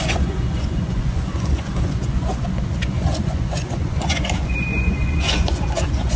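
Light handling noise of a mesh sneaker being turned and its laces pinched: a few soft clicks and rustles over a steady low hum, with a short pitched squeak right at the start.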